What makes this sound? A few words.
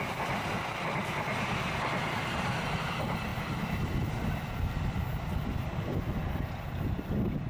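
train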